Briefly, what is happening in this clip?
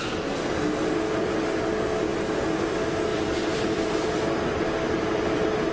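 Motor of a TENZ TP-B-20L bake powder mixer running steadily.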